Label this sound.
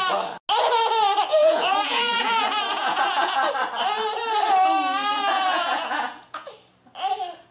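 baby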